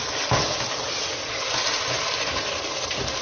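Tomato stew of carrots and green beans sizzling and simmering in a stainless-steel pot as it is stirred with a spatula, with one sharp knock of the utensil against the pot about half a second in.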